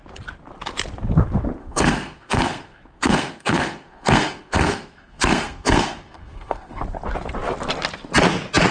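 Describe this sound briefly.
Rapid 9mm pistol fire from a Glock 34: strings of sharp shots, often in quick pairs, broken by short pauses.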